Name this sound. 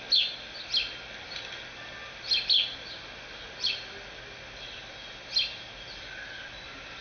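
bird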